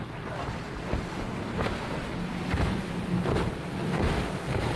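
Cigarette powerboat's outboard engines droning as it runs fast through choppy inlet water, its hull slapping the waves about five times with sharp splashes. Wind buffets the microphone.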